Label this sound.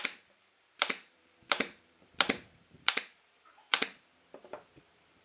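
nail gun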